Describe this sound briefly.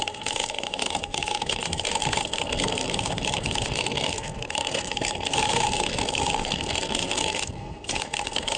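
Wind buffeting a rider-mounted camera's microphone, with mountain bike tyres rumbling over a dirt downhill trail.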